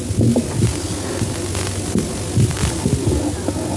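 A podium microphone being handled, giving a few soft, irregular thumps over a steady low hum from the PA.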